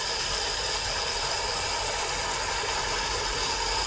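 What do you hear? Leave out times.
Steady, loud rushing of muddy floodwater pouring across a road.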